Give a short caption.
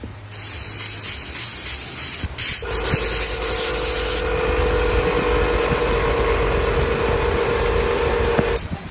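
Compressed-air spray gun with a canister cup hissing in several spray bursts: a short one early, a break.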